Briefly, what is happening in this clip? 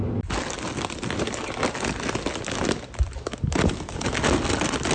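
Plastic crisp packets crinkling as they are handled and pushed into a vending machine's spiral coils.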